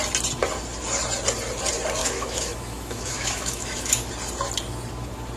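Spoon stirring a thin sauce in a nonstick pot, with light scrapes and clinks against the pot, stopping about four and a half seconds in.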